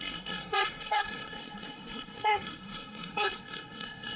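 Swans calling as they fly overhead: about five short calls, spaced irregularly about a second apart.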